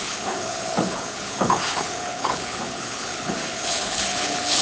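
CNC plate roller running with a steady whine as a metal sheet for a pontoon tube curls through its rollers. The thin sheet makes irregular wobbling sounds about once a second as it bends, with a brief hiss near the end.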